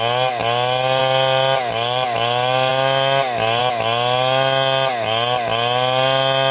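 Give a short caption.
Power saw cutting through a large piece of wood, its motor running loud and steady under load.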